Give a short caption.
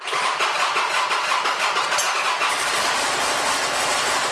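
Buell Ulysses XB12XT's air-cooled V-twin being started: a few small clicks.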